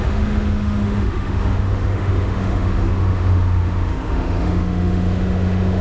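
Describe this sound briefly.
BMW E30 325i's 2.5-litre straight-six heard from inside the cabin, working hard on track.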